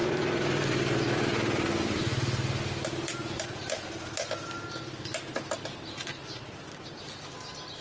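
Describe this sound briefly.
Passing motor-vehicle engines, droning as they swell and fade.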